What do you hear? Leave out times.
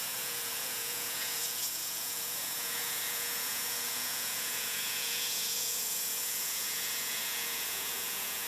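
Laser cutting machine cutting knife-blade profiles out of steel sheet.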